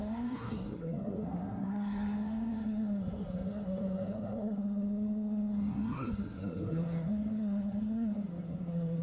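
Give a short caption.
FPV racing quadcopter's brushless motors and propellers whining, the pitch rising and falling with the throttle.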